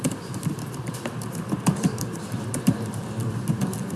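Typing on a computer keyboard: quick, irregular key clicks as a sentence is typed, over a low steady hum.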